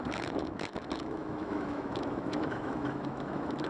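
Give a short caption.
Steady city traffic and road noise heard from a camera mounted on a moving bicycle.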